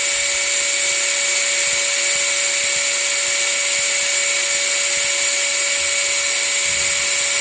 Sound effects > Objects / House appliances
TOOLPowr-Samsung Galaxy Smartphone, CU Hammer Drill, Start, Run, Stop, Various Nicholas Judy TDC
A hammer drill starting, running and stopping various times.
hammer-drill, Phone-recording, run, speed, start, stop, various